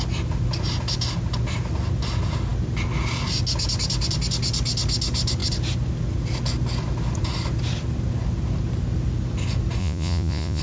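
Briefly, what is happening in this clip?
Marker tip rubbing back and forth on paper in fast, short strokes while colouring in, coming in quick runs with brief pauses, over a steady low hum.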